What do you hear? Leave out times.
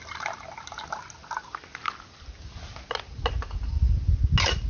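Liquid squirted from a plastic squeeze bottle, trickling and dripping. After it come a few sharp clicks and knocks, one much louder than the rest, over a low rumble.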